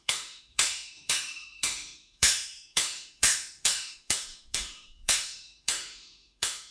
Soundscapes > Urban
Säbel Kampf / Saber fight
Säbel Kampf mit echtem Kung Fu Säbel. Saber combat with real kung fu sabers.
kungfu, sword-slash, sword, Knights